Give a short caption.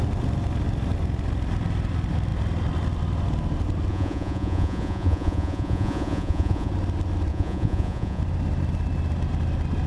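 Kawasaki Vulcan Mean Streak's V-twin engine running steadily at freeway speed under a rush of wind.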